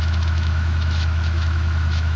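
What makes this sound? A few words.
aircraft engine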